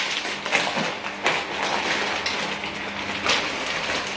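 Plastic snack packets crinkling and crackling as they are torn open and handled, with a few sharper crackles, over a faint steady hum.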